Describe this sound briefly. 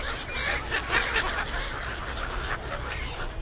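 A large flock of gulls calling over one another in quick, chattering cries, mixed with the walla of a crowd talking in Thai.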